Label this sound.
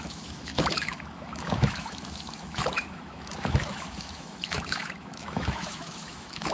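rowboat oars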